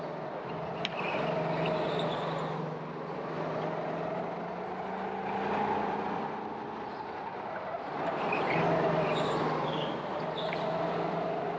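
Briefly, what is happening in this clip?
Go-kart engine revving up and easing off in repeated swells.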